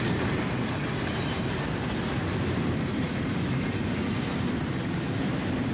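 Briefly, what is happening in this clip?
Double-stack intermodal container cars of a freight train rolling past: a steady, loud rumble of steel wheels on the rails.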